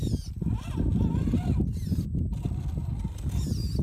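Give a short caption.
Radio-controlled off-road crawler working over granite boulders: a heavy, rough rumble of tyres and drivetrain grinding on rock, with the motor giving short rising and falling whines as the throttle is worked.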